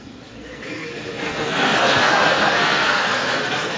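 Audience laughing, the laughter swelling about one and a half seconds in and easing off slightly near the end.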